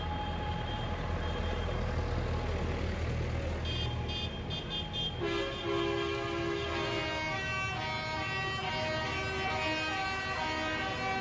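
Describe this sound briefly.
Tractors driving past with their engines running, while horns toot again and again at several different pitches.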